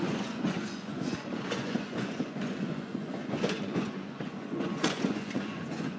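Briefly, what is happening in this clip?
Chicago Aurora and Elgin electric interurban car rolling along jointed track, with a steady running rumble and the wheels clicking over the rail joints.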